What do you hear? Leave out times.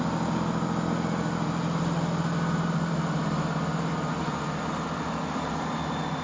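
Great Western Railway Class 165 diesel multiple unit pulling away, its underfloor diesel engines working under load.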